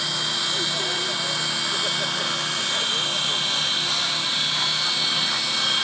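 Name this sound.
model helicopter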